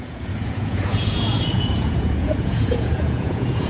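Wind noise on the microphone of a camera carried on a moving bicycle, a steady low rush that grows louder over the first second, with street traffic faintly behind it.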